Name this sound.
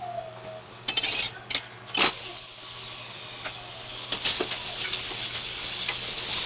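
frying food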